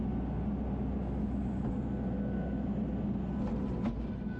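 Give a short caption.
ASV RT-40 compact track loader's diesel engine running steadily under load while its bucket scrapes up sod, heard from inside the cab.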